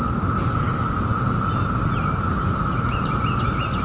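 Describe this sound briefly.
Steady, unbroken high drone of an insect chorus in summer woods.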